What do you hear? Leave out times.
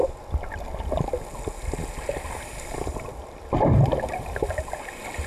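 Underwater sound picked up by a camera in its housing while snorkeling.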